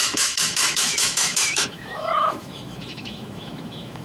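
A man laughing heartily: a rapid run of 'ha' bursts, about six a second, that stops about two seconds in. After that there is only faint background.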